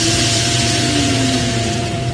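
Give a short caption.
N scale model passenger train running past on the layout track: a rolling hiss of wheels and motor.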